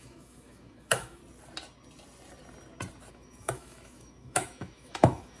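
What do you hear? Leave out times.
Metal spoon knocking and scraping against a stainless steel bowl as boiled potatoes are mashed: irregular clinks, about eight.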